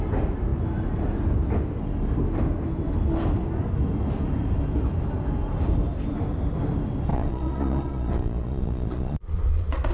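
Shramjeevi Express passenger train running through a station, a steady low rumble of the wheels with a few sharp clacks over the rail joints. About nine and a half seconds in it cuts to inside the moving coach, where the low rumble is steadier.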